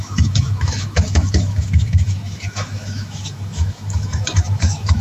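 Hands patting and pressing a sheet of bread dough into a plastic tray: soft, irregular taps and light thumps over a low steady hum.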